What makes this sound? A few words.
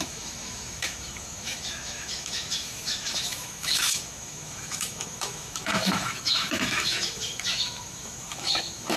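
circuit board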